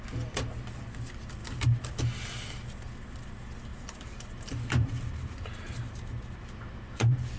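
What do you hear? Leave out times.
Trading cards handled by hand: quiet slides of card against card and a few sharp little clicks as they are flipped.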